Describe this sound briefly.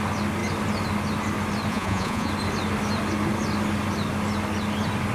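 A steady low machine hum.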